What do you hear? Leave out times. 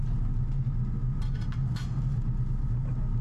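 Steady low hum of ventilation at a tabletop yakiniku grill.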